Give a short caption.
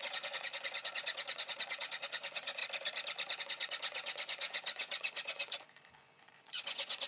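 Fast, steady scrubbing of the inside of a Fiat 126 BIS starter motor's field-coil housing as it is cleaned of oil and dirt in cleaning fluid.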